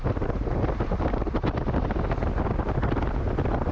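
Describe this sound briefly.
Steady wind buffeting the microphone with road noise from a moving car, a constant low rumble throughout.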